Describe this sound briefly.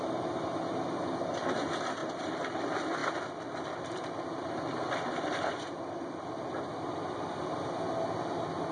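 CAT tracked excavator's diesel engine running steadily under load, with repeated crashes and cracking of splintering wood and debris as the bucket tears into a wood-framed house.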